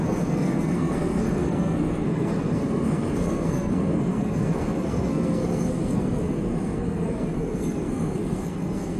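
Madrid Metro Serie 5500 electric train pulling into an underground station, its cars passing close by with a loud, steady running noise of wheels on rail. A faint motor whine falls in pitch through the middle as the train slows to stop.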